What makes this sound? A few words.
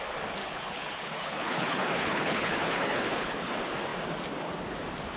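sea waves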